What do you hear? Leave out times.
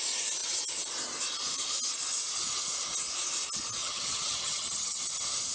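Long-handled gas torch flame hissing steadily as it heats the rusted cylinder-cover bolts of a steam locomotive to free them.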